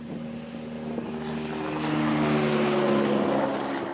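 A motor vehicle driving past: engine hum and tyre noise swell to a peak about three seconds in and then fade. A short knock at the very start.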